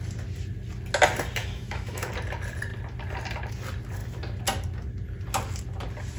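A few light clicks and clinks of small metal parts being handled, the loudest about a second in, over a low steady background hum.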